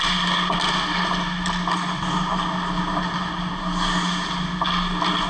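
Ice hockey play: skates scraping on the ice and a few sharp clacks of sticks and puck, over a steady low hum.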